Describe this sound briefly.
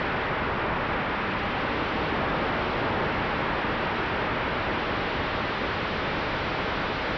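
Steady rushing wind noise over the onboard camera of an RC plane in flight, with a faint steady whine from the electric motor and propeller underneath.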